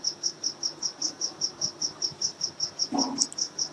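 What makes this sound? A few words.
chirping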